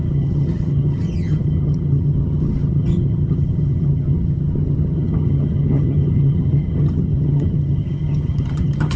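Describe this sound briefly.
Stockholm metro train running, heard from inside the car: a steady low rumble of wheels on the track with a faint steady high whine, as the train runs into a station.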